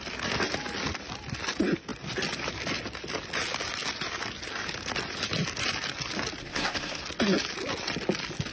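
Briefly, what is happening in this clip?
Plastic snack-cake wrappers crinkling and rustling continuously as macaques grab packets out of cardboard boxes and pull them open.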